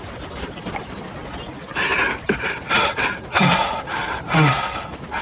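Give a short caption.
A man gasping for breath.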